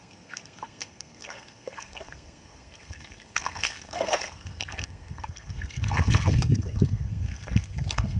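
Hands digging into and scooping wet mud, giving irregular squelches and small splashes, with a louder burst about four seconds in. A low rumble comes in about six seconds in.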